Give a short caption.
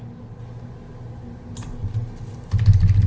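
Irregular clicks of a computer mouse and keyboard.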